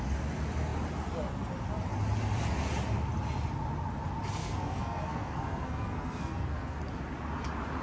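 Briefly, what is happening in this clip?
Street traffic with a heavy vehicle's engine running in a steady low rumble, and a few short air-brake hisses.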